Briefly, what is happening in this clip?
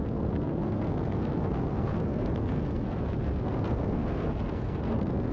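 Freefall airstream blasting over a GoPro Max camera's microphone: loud, steady wind noise, heaviest in the low range.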